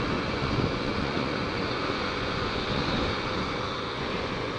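Motorcycle ridden at a steady speed: the engine running evenly under wind noise on the microphone, with no change in pace.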